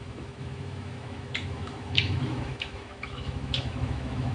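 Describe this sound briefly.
Close-miked chewing of crisp unripe green mango: scattered sharp crunches and wet mouth clicks over a low rumble. A faint steady hum runs underneath.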